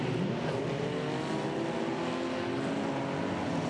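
Several small speedway race cars' engines revving together, their engine notes rising and falling and overlapping.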